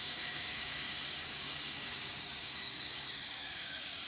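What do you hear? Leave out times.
Haas TL3 CNC lathe spindle drive whining.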